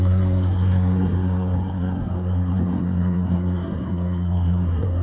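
A steady low engine drone that starts abruptly and holds an even pitch throughout, with a faint high steady tone above it.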